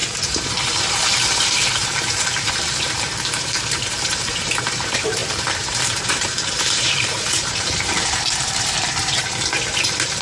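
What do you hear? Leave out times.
Marinated chicken wings frying in shallow hot oil in a small nonstick pan: a steady sizzle broken by frequent sharp pops and crackles.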